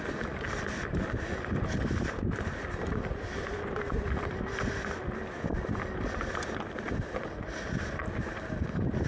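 Mountain bike being ridden along a dirt trail: wind buffeting the microphone, tyres rolling, and frequent short knocks and rattles from the bike over the rough ground.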